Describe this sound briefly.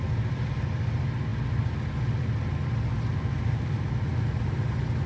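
EMD diesel locomotives approaching with a deep, steady engine rumble.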